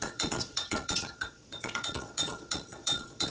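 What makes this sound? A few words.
spoon and glass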